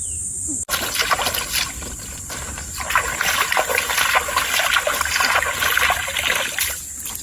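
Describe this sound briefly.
Steady high-pitched buzz of forest insects.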